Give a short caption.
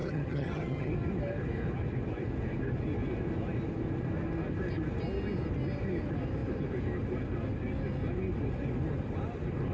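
Steady road and tyre noise with engine hum inside a moving car's cabin.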